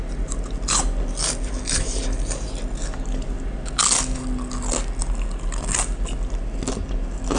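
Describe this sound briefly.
Close-miked chewing and biting of a pickled raw-vegetable salad of shredded cabbage and lettuce in peanut sauce.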